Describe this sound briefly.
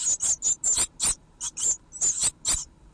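Great tit nestlings begging for food: a loud, high-pitched, rapid chatter that runs almost without a break.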